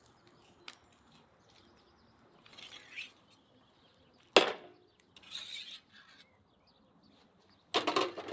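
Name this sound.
cooking utensils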